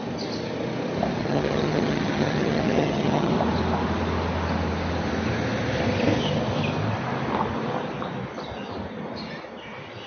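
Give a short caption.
Road traffic going by, with two vehicles passing louder.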